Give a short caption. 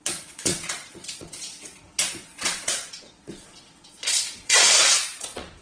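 Packing tape being pulled off its roll in a dozen or so short, noisy rips, with pauses between them while the strips are pressed onto the window frame.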